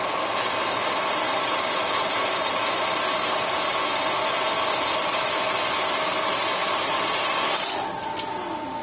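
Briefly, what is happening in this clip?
Colchester Triumph 2000 lathe running with a steady whine from its geared headstock.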